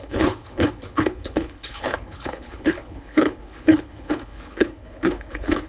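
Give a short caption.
Clear ice cubes being bitten and chewed close to the microphone.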